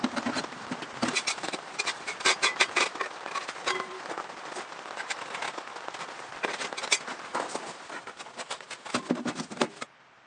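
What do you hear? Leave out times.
Rain pattering on a tent and the tarp stretched over it, a steady hiss full of sharp, irregular drop taps.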